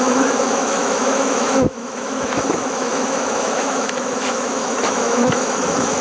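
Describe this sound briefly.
Dense, steady buzzing of a honeybee colony swarming over an opened hive, with occasional sharp knocks of the wooden hive boxes being lifted and set down.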